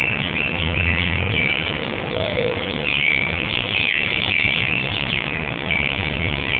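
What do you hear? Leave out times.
Small birds chirping and trilling throughout.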